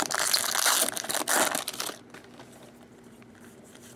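Foil wrapper of a Bowman baseball card pack crinkling and crackling as it is handled, for about two seconds before stopping.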